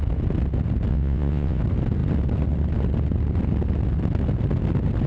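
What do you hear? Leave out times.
Honda Varadero V-twin motorcycle running at a steady road speed, with a steady low engine drone and wind rushing over the on-board microphone.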